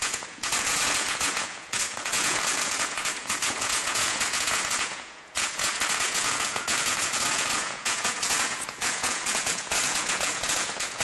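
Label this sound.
firecrackers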